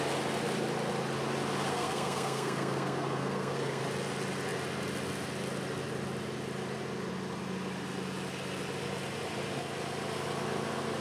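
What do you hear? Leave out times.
John Deere LA135 riding lawn tractor's engine running steadily as the tractor drives across the lawn, on a test run of its freshly rebuilt cutting deck with new spindles, pulleys, blades and belt.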